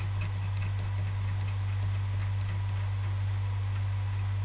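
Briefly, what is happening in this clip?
Steady low hum throughout.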